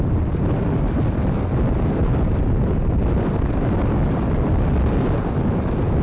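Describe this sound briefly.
Loud, steady wind rush on the microphone of a camera on a motorcycle riding at road speed, with the motorcycle's running and road noise underneath.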